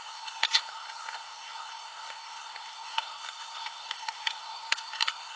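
Metal ice cream scoop and spatula clinking and scraping against a glass baking dish and a plastic ice cream tub while ice cream is scooped out and spread: scattered sharp clicks, the loudest about half a second in, over a steady faint high hum.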